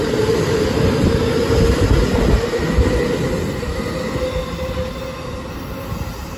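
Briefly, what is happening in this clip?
A JR West 225 series and 223 series electric train pulling out and gathering speed past the platform: the wheels and running gear rumble under a steady motor whine.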